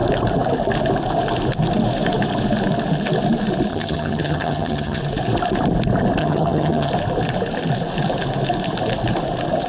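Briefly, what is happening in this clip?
Underwater sound picked up by a camera on a coral reef.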